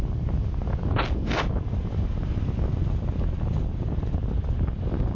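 Wind buffeting the microphone of a camera on a moving bicycle, a steady low rumble, with two short clicks about a second in.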